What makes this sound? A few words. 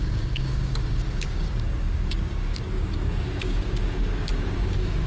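spoon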